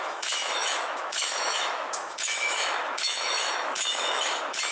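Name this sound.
gunshots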